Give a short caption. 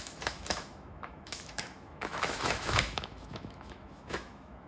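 Plastic meal-kit pouches and wrapping crinkling and rustling in repeated bursts as they are handled and unpacked.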